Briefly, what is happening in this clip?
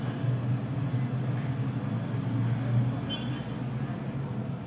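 Steady low engine rumble, like nearby traffic or a running engine.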